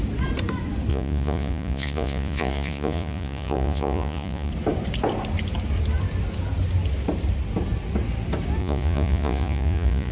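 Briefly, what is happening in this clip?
Outdoor wind rumbling steadily on the microphone, with faint scattered clicks and ticks.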